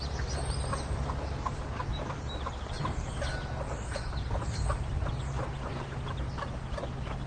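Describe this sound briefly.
Bantam hens clucking to a brood of Muscovy ducklings, which peep with many short, high calls throughout, over a steady low hum.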